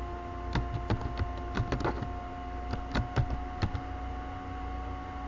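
Computer keyboard keys being typed: an irregular run of about ten sharp clicks that stops about four seconds in. A steady electrical hum runs underneath.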